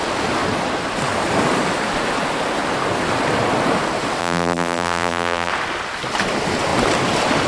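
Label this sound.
sea waves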